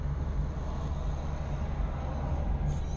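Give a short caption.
Car on a motorway heard from inside the cabin: a steady low rumble of engine and tyres.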